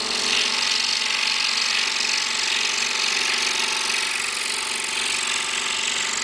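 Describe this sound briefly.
Excalibur scroll saw running, its fine number 2 blade cutting through half-inch maple as the piece is fed around an inside corner.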